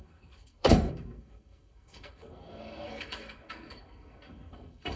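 A single loud knock about a second in, then a softer knock near the end, with faint rustling between.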